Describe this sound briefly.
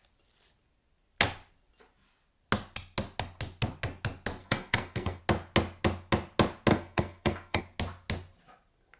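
Kitchen knife dicing a yellow bell pepper on a wooden cutting board.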